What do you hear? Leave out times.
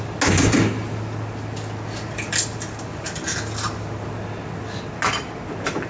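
Eggs being cracked open into a food processor bowl: scattered sharp taps and clicks of eggshell and small knocks against dishes.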